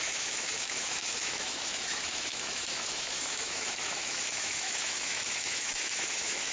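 Hailstorm: a steady hiss of falling hail and rain, with scattered ticks of hailstones striking surfaces and one sharper knock about six seconds in.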